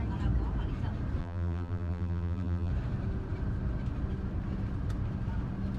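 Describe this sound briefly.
Engine of a safari tour vehicle running steadily as it drives slowly, a low, even hum with road noise, heard from inside the cabin.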